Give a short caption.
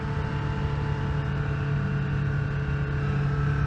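Detroit Diesel engine of an FTF semi truck pulling on the road, heard from inside the cab as a steady drone with road and wind noise.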